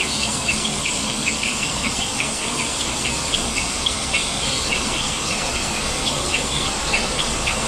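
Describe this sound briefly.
Small birds chirping over a steady high hiss.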